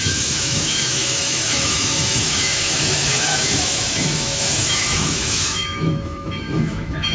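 Steam locomotive venting steam with a loud, steady hiss that cuts off suddenly about five and a half seconds in, leaving a lower mechanical rumble.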